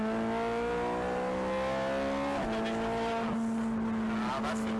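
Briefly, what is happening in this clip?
Ferrari 430 Scuderia's naturally aspirated 4.3-litre V8 heard from inside the cabin.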